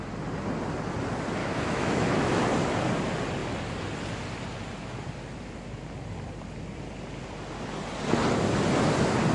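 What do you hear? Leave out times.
Sea waves breaking on the beach.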